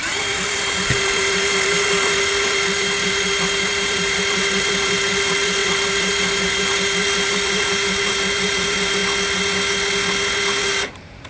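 Tape transport motor of a Sony Handycam CCD-FX730VE Video8 camcorder winding the tape at high speed: a loud, steady whir that spins up in the first half second and cuts off suddenly about 11 seconds in.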